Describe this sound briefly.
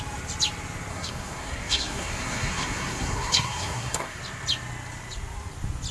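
Small birds chirping.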